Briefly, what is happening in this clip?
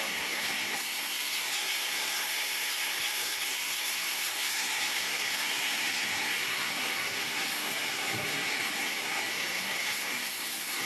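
Sawmill band saw running and cutting through a log, a loud, steady noise with a high tone held in it.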